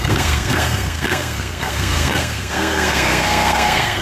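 Husqvarna Norden 901's 889 cc parallel-twin engine pulling away close by, with a few sharp clicks early in the run. The pitch rises as it accelerates about three seconds in.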